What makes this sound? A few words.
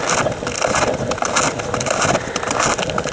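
snowshoe footsteps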